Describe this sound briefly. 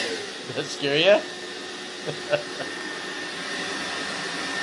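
The battery-powered electric fan of a PIEPS JetForce avalanche airbag runs steadily with a thin whine.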